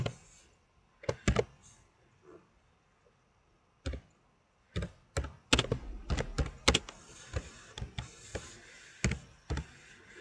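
Computer keyboard being typed on: irregular keystrokes in short runs, with a gap of about two seconds near the start and a denser run in the second half.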